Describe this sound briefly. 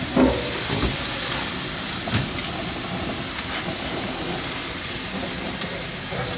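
Pork chops and eggplant slices sizzling on a red-hot grill: a steady hiss, with a few short clicks through it.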